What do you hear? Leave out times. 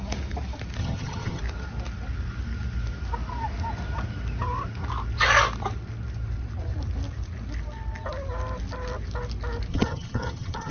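Domestic hen clucking: a few scattered clucks.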